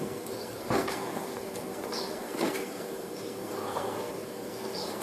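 A small dog's paws knocking against a window and stucco wall as it jumps at it: two sharp taps, about a second and a half and two seconds in, over a faint steady hum.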